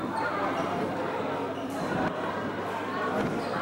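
Players' voices and calls echoing in a sports hall, with dodgeballs thudding and bouncing on the wooden court floor.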